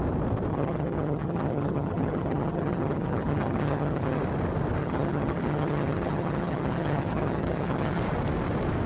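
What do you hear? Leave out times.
Steady wind rushing over the microphone, mixed with the road and engine noise of a moving vehicle.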